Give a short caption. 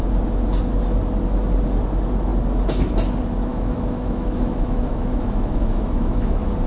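Steady low drone of a ferry's engines heard inside the passenger lounge.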